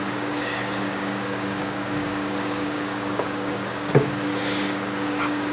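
Crimping and stripping pliers working on the extension cord's copper wires: faint small clicks and squeaks, with one sharper click a little before four seconds in, over a steady low hum.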